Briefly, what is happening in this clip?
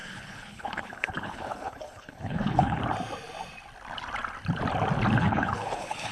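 Scuba diver's breathing heard underwater through a regulator.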